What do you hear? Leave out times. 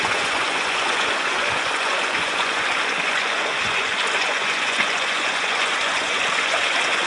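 Small hill stream running steadily.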